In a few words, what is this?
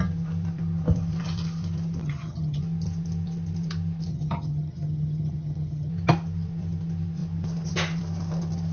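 stirring spoon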